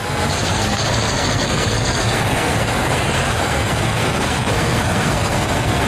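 Steady wind noise rushing and rumbling on the camera microphone outdoors. There is a click right at the start and a faint, high, rapid trill for about two seconds shortly after.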